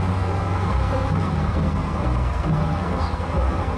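Steady engine idling rumble, the engine sound of a toy road roller being driven through sand.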